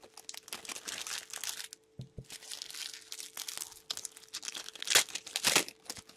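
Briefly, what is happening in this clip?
Foil trading-card pack wrappers crinkling and tearing as packs are opened, with cards handled and set down on the table. It comes in repeated bursts.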